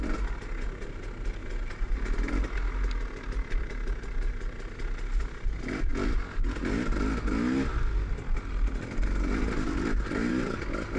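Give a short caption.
KTM 300 XC-W two-stroke dirt bike engine on the trail, revving up and falling back again and again as the throttle is worked.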